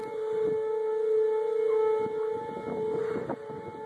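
Outdoor tornado warning siren sounding one steady tone, swelling a little louder in the middle and then easing off.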